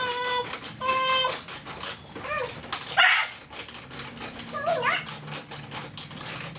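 A dog whining: two held high cries about half a second each near the start, then shorter rising-and-falling whines. Light clicking and tapping of a hand tool runs underneath.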